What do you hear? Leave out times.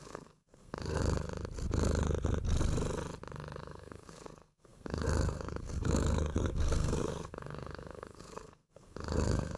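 Domestic cat purring close up, a steady low rumble that swells and fades with each breath.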